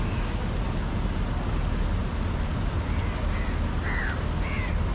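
Steady outdoor rushing noise with a heavy low rumble. Over it come a few short bird calls in the second half, the clearest about four seconds in.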